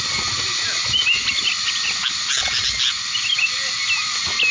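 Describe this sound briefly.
Sooty-headed bulbuls (kutilang) calling in several bouts of quick, bubbly chirps over a steady high hiss.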